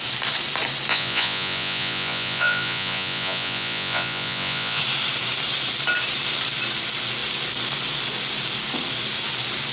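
Tuna sisig sizzling in melted butter on a hot metal sizzling plate, a steady frying hiss. Near the start a wooden spatula and spoon scrape and tap against the plate in a quick run of clicks.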